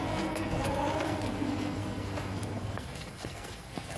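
Footsteps walking down outdoor steps, a few scattered light knocks. Faint voices of other people murmur in the background during the first couple of seconds.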